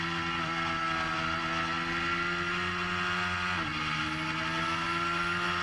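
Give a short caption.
Inline four-cylinder engine of a 2004 Suzuki GSX-R600 through a Werx exhaust, heard from the bike while riding hard on track. It revs up through the gears, its pitch climbing and dropping sharply at each quick upshift.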